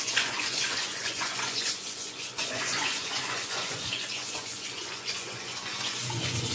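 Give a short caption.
Stinging catfish being rubbed and handled in a stainless steel bowl in a steel sink.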